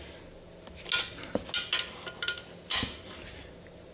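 A hand tool clinking against the valve-cover bolts of a Honda mower engine as they are snugged and checked for tightness by hand: a run of irregular sharp metallic clicks, the loudest about three seconds in.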